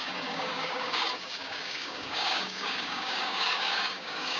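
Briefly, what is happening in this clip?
Garden hose spray nozzle spraying water onto a sheet-metal furnace blower housing, rinsing it down: a steady hissing spray that surges a little as the stream moves over the metal.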